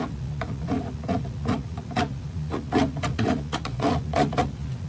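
A turkey feather used as a paintbrush, dabbed and dragged across a canvas: a run of quick, light taps and scrapes, irregular, about three a second.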